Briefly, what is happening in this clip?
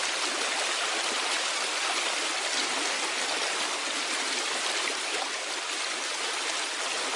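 Flowing stream: a steady, even rush of running water.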